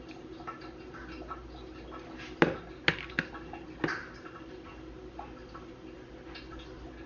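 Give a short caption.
Metal spoon clinking and scraping against a ceramic serving bowl as shrimp are scooped out.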